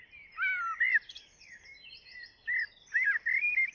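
Birdsong: quick chirping and warbling phrases that rise and fall in pitch, in loud bursts with quieter chirps between.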